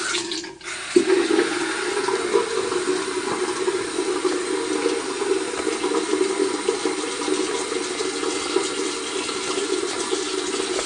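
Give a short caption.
Faucet running in a steady stream, water splashing into a glass and sink.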